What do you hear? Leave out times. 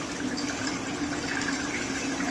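Aquarium water circulating steadily, with a trickling, splashing outflow and small drips over a low steady hum.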